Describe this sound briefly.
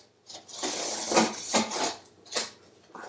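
Scissors slitting the packing tape on a cardboard shipping box, in several short scraping strokes, with the cardboard flaps rubbing and clicking as the box is opened.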